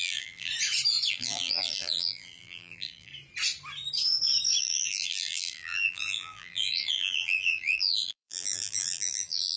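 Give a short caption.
Songbird singing a rapid, varied run of chirps, whistles and trills, high-pitched and nearly continuous.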